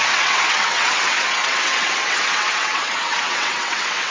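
Arena audience applauding steadily, easing off slightly toward the end.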